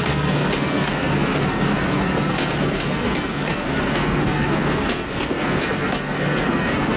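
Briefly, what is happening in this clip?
A diesel locomotive running with a steady low engine note.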